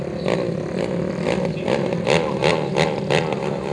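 Several racing quad ATV engines running at high revs, their pitch rising and falling as the throttles open and close, with short sharp cracks every half second or so.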